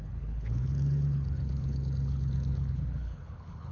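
1951 Ford Victoria's flathead V8, fitted with Offenhauser heads, running as the car pulls slowly through a parking lot. Its low, steady exhaust note swells about half a second in and eases back about three seconds in.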